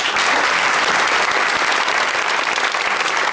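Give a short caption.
Audience applauding: many people clapping, starting just after a speaker stops and keeping up evenly.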